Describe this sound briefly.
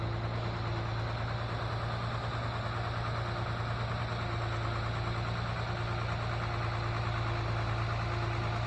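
Diesel engines of heavy earthmoving machinery, a padfoot soil-compacting roller with an excavator behind it, running steadily as a constant low drone.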